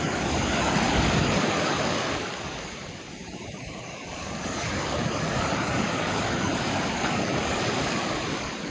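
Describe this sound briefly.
Surf on a sandy beach.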